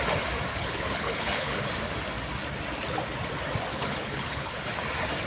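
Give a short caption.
Calm sea gently lapping and washing against boulders along a rocky shore, a faint steady wash of water that swells and eases.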